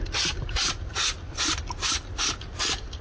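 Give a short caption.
Trigger spray bottle squirting tyre shine onto a tyre sidewall.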